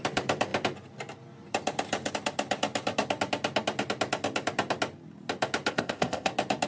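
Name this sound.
hammer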